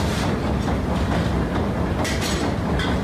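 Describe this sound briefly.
TSS Earnslaw's triple-expansion steam engine running at speed: a loud, continuous, rhythmic mechanical clatter of reciprocating machinery.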